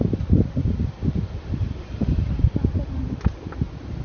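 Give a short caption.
Wind buffeting the phone microphone through an open car window as the car drives along.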